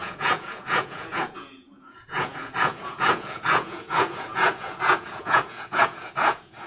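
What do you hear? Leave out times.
Handsaw cutting through a palochina pine plank.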